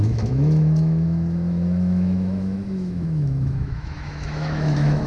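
Rally car engine under hard driving, heard from inside the car: the revs jump about half a second in and climb steadily, then fall away after about three seconds and build again near the end.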